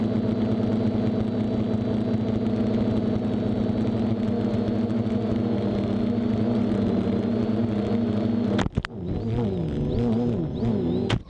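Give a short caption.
Electric motor and propeller of an FPV model aircraft buzzing steadily, heard through the onboard camera.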